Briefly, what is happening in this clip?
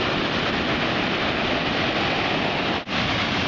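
Steady rush of breaking surf and wind on the microphone, broken by two brief dips.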